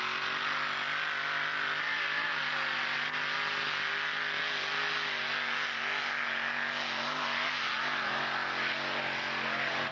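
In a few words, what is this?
tractor engine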